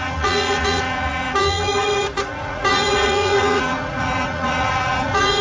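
Truck air horns sounding loudly, a held chord with shorter notes changing pitch on top, stopping and starting several times in a horn tune.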